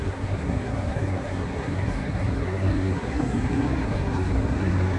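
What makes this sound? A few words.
road traffic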